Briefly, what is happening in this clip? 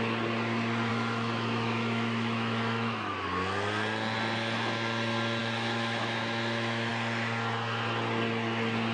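Stihl BR700 backpack leaf blower's two-stroke engine running at full throttle, a steady high drone.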